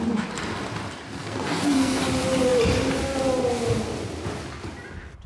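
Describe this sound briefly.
Coconut-frond broom (salu) swept hard across a wooden floor ahead of a sliding brass pot.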